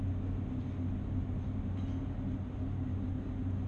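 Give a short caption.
Steady, loud drone of a commercial kitchen's extractor hood fan running over the gas range.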